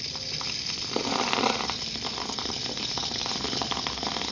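Whipped cream dispenser (gas-charged cream siphon) being squeezed to pipe cream: a steady gas hiss, with a sputtering crackle from about one to two seconds in as the cream spurts from the nozzle.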